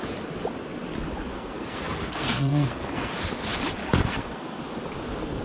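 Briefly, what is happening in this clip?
Shallow river running fast over stones in a riffle: a steady rush of water.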